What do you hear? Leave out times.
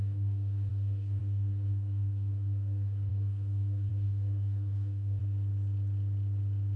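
Loud, steady electrical hum at a low pitch with fainter higher overtones, unchanging throughout.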